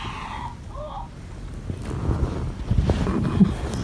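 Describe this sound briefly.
Horror-film soundtrack playing from a TV in the room.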